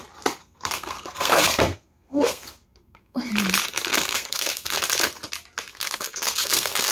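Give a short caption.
Blind-box packaging being opened: a cardboard box handled with scattered taps and scrapes.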